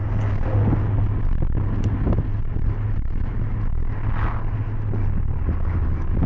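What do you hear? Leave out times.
A GTI car's engine and road noise heard from inside the cabin at highway speed: a steady low drone under a road-noise hiss, with scattered clicks and rattles.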